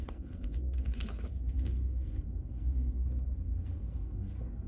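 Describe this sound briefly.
A foil trading-card booster pack wrapper being torn open and crinkled.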